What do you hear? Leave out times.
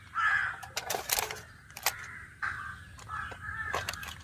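Crows cawing repeatedly.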